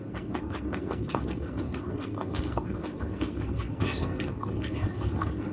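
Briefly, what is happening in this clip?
Close-miked chewing and mouth sounds of a person eating rice and curry by hand, a steady run of small clicks and smacks.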